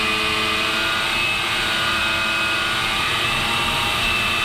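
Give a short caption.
Cockpit noise of an AV-8B Harrier II Plus in flight: the Pegasus turbofan's loud steady drone and rushing air.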